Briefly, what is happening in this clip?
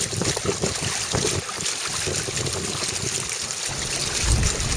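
Water rushing and splashing along the hull of a sailing boat under way, the bow wave slapping past the hanging fenders, with wind buffeting the microphone.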